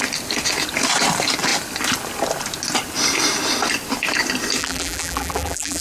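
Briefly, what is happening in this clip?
A person chewing food close to the microphone: irregular wet mouth clicks and soft crunching.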